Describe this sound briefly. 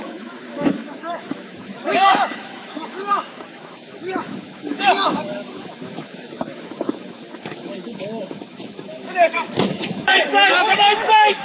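Players shouting across a football pitch, with a few sharp thuds of a ball being kicked.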